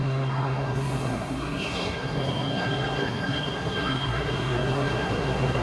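LA Metro light rail train in an underground station: a steady low hum, a burst of hiss about a second in, then a high steady whine or squeal that sets in about two seconds in and holds.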